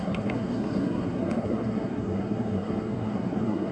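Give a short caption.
Felt-tip marker scratching on paper in short strokes over a steady background hum.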